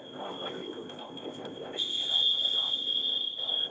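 Referee's whistle blown for kickoff: one long, steady blast about two seconds in, lasting nearly two seconds, over crowd chatter.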